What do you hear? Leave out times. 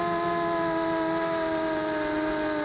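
Mini quadcopter's four Tiger MT1306-10 3100kv brushless motors and GemFam 5x3 two-blade propellers whining in flight, heard from a camera mounted on the frame. The pitch sinks slowly.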